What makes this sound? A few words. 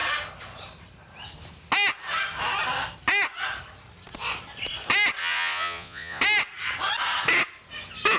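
parrot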